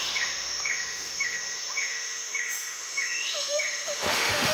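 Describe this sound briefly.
Birdsong ambience: several birds chirping in runs of short repeated notes and quick downward-sweeping calls.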